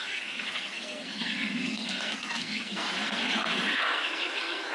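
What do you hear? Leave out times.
Small songbirds chirping and singing.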